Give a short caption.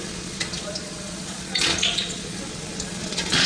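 Ring doughnuts (roscos) frying in olive oil in a frying pan, a steady sizzle.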